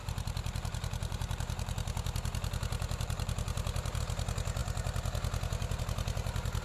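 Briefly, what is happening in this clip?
Swaraj 724 FE mini tractor's diesel engine running steadily under load while it drives a rear-mounted rotary mini weeder tilling the soil between crop rows. The engine grows louder as the tractor comes close.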